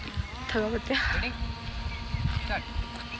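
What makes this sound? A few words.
voices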